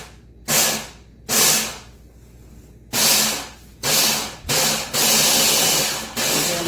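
Ninja mini food chopper's motor whirring as its top is pressed to chop grated carrots. It is pulsed six times in short spurts, then held on almost continuously for the last two seconds or so, with one brief break.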